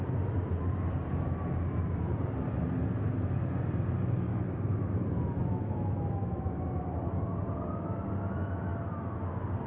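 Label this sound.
siren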